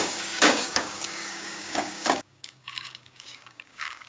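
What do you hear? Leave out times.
A metal spoon scrapes and knocks against a steel pan as thick carrot halwa is stirred while it fries, with a steady sizzle underneath.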